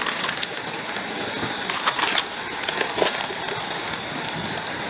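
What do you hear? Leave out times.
Forest ambience with a steady insect drone, with light rustling and clicks as a nylon backpack is handled.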